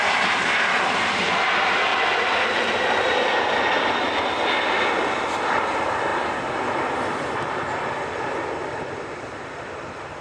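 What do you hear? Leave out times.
Jet airliner engines at taxi power: the Rolls-Royce Trent 700 engines of an Airbus A330-343.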